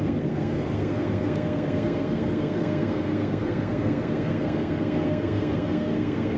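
Boeing 737-700 heard from the cabin on its takeoff roll: the CFM56-7B turbofan engines running at takeoff thrust, a loud, steady roar with a low hum, mixed with the rumble of the wheels on the runway.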